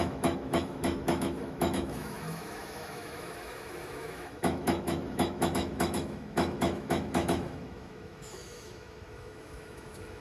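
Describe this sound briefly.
CNC electric servo turret punch press punching sheet steel.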